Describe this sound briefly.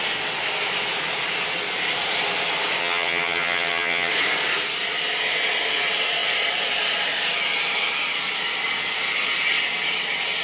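Steam hissing steadily and loudly from the standing Southern Railway Bulleid Battle of Britain class Pacific 34070 Manston, an even hiss with no beat of the exhaust.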